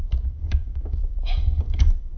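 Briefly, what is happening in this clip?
Hands working a new EVAP purge valve, hose and electrical connector into place in a Ford Focus engine bay.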